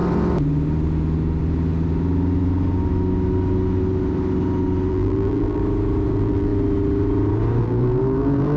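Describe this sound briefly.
Rotax 912-series engine and propeller of a light aircraft droning steadily in flight.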